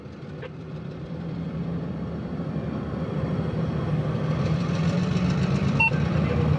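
Diesel engine of a switcher locomotive running with a steady low drone, growing steadily louder as it approaches. A couple of brief sharp clicks are heard, one near the start and one near the end.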